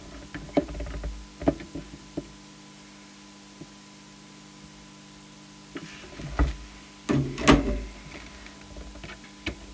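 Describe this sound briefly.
Handling noise from work on an open CB radio: irregular clicks and knocks of a hand, tool and probe against the set's chassis and circuit board, in two busier clusters, over a steady low hum.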